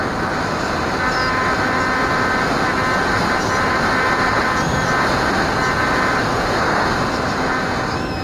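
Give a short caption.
Brushless electric motor of a Bixler foam RC plane running at high throttle: a steady whine with several overtones, with wind noise on the onboard camera's microphone as the plane takes off and flies.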